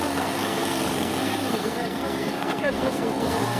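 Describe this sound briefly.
A motor running steadily in the background, a constant low hum, with soft voices over it.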